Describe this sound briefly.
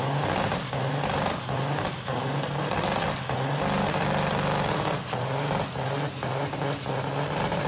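Peterbilt semi truck's turbocharged, straight-piped diesel engine held at high revs during a burnout, blowing black smoke.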